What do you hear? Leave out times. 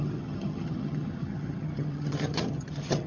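Wire-mesh pigeon-loft door and its fastening handled by hand, with scrapes, rattles and sharp clinks.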